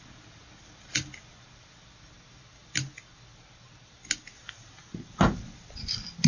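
Five sharp, separate clicks a second or more apart, with faint rustling between the last ones: small fly-tying tools and fingers handled at the vise while thread and braid are worked on the hook.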